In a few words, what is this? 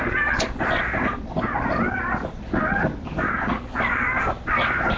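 puppy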